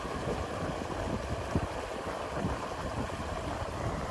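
Shallow river rapids rushing steadily over rocks, with irregular gusts of wind buffeting the microphone.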